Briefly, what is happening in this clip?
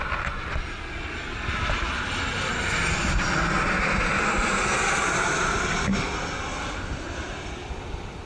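Wind buffeting the microphone over water lapping at a small boat's hull.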